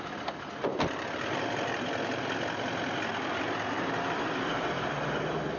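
An SUV's door knocks shut about half a second in, after a few light clicks, then the vehicle's engine runs steadily at idle.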